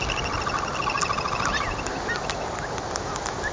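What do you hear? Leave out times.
Wild birds calling.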